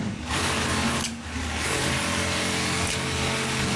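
Industrial sewing machine running fast, starting about half a second in, stopping briefly and then running on steadily, over a low motor hum.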